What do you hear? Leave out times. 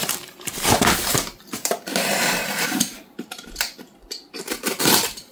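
A cardboard shipping box being handled and opened by hand: scraping and knocks on the cardboard.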